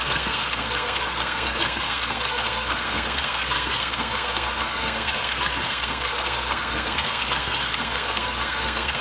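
A motor running steadily under the dense, mixed noise of a busy street market.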